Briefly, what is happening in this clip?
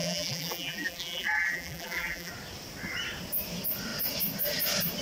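Birds calling and chirping, several at once.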